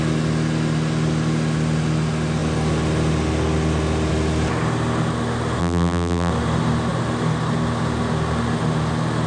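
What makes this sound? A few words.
airplane engine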